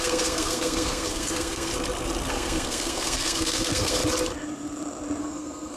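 Mountain bike riding over a dirt trail: tyre and wind noise with a stream of small rattles and knocks over a steady hum. About four seconds in, the noise drops abruptly to a quieter steady hum.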